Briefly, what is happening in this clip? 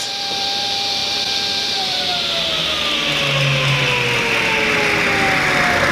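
Table saw with its blade tilted to 45° finishing a chamfer cut through a block of celery top pine.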